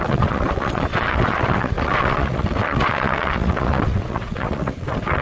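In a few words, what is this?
wind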